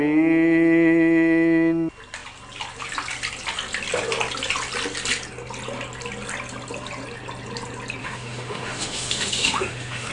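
A man's chanted note, held steady, cuts off abruptly about two seconds in. Then water runs from a tap into a sink, with irregular splashing, over a faint steady hum.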